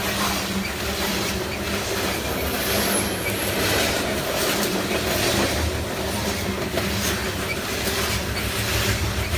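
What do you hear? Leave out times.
Freight train of open-top gondola cars rolling past at close range: a steady rumble of steel wheels on rail, with repeated clicks as the wheels cross rail joints.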